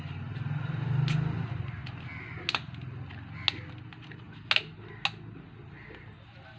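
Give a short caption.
Plastic Kinley water bottle being handled and its screw cap twisted off.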